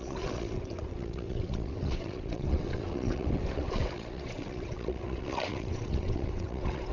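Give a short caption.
Wind on the microphone and water around a small fishing boat at sea, over one steady hum, with scattered knocks and clicks throughout.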